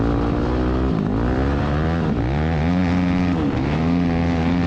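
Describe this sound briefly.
Yamaha YZ400F single-cylinder four-stroke engine in a three-wheeler conversion running hard on the move. Its pitch repeatedly climbs and drops as it accelerates and shifts gears.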